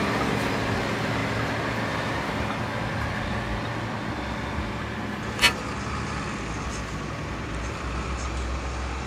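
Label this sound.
vehicle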